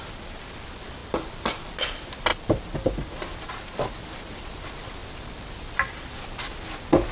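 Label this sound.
axe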